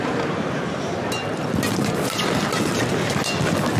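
Badminton rally: rackets striking the shuttlecock in a quick exchange, sharp cracks about half a second apart, the loudest in the second half, over a steady hum of arena crowd noise.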